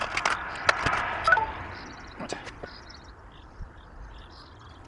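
Rapid clicks, knocks and rustling of hands handling parts at a van's cab floor, the sound sped up. It dies down about two seconds in.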